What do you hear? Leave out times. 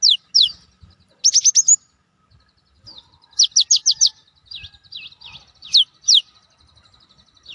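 Cinereous tit (gelatik batu) singing: short bursts of quick, high, repeated whistled notes with pauses between them.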